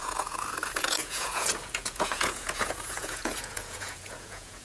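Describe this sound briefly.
Scissors cutting decals out of a paper water-transfer decal sheet: a long, irregular run of short snips, with the sheet rustling between cuts.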